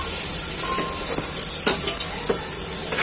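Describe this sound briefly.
Potato chunks frying in hot oil in a pressure cooker, with a steady high sizzle. A metal spoon clicks and scrapes against the pot a few times as the golden potatoes are lifted out.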